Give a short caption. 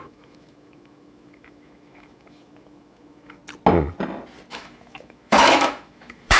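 A man's wordless vocal sounds, each falling in pitch, as he reacts to a very hot mouthful of food.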